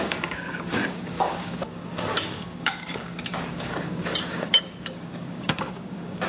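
Metal spoon and chopsticks clinking against bowls and dishes while eating, many small separate clinks, one ringing more sharply about four and a half seconds in, over a steady low hum.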